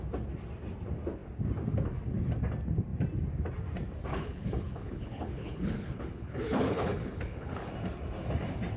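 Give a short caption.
Freight train of covered hopper cars rolling slowly past: a steady rumble of steel wheels on rail with a few knocks and clanks.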